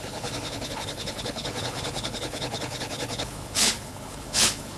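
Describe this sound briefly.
Wooden edge slicker rubbed quickly back and forth along the gum-coated edge of a strip of vegetable-tanned bridle leather, burnishing it smooth. It makes a fast, even scratchy rubbing.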